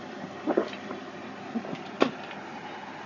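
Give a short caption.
A person gulping soda while chugging it from an upturned plastic bottle.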